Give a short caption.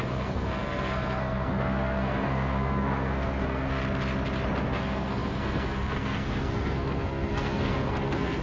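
Honda CBR250RR motorcycle engine running at a steady cruising pace, its note shifting only slightly, with wind rushing across the helmet-mounted microphone.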